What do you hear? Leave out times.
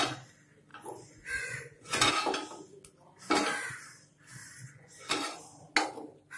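A metal fork clinking and scraping against a multi-cavity appam pan and a plate as small cakes are lifted out.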